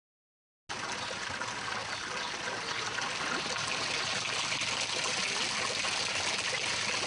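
Thin streams of water pouring from a fountain's spouts and splashing into the basin below, a steady splashing that starts abruptly about half a second in.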